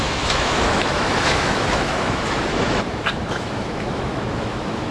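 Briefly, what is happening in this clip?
Ocean surf washing steadily against the rock platform, mixed with wind on the microphone.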